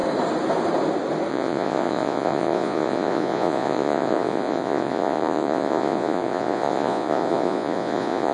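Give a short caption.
Kawasaki R142A subway train running past the platform: a loud, steady rumble and clatter of wheels on the rails.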